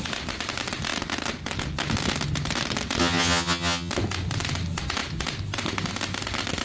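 Ground fountain firework spraying sparks, with a dense, irregular crackle of many small sharp pops.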